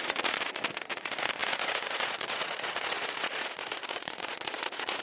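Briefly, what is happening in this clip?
Ajanta 'Dinosaur' ground fountain firework (anar) spraying sparks: a loud, steady hiss with dense crackling.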